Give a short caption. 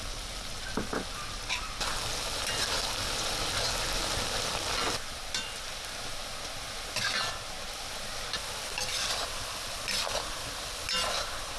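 Sliced onions sizzling as they fry in oil in an iron kadai, cooking down to golden brown. A perforated metal skimmer stirs them, with repeated scrapes and clinks against the pan.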